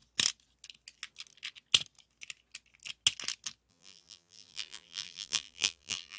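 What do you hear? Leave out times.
Hard plastic toy car handled by fingers close to the microphone.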